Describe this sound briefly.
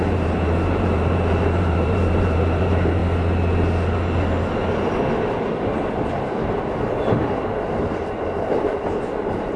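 KiHa 11 diesel railcar running, heard from inside the passenger cabin.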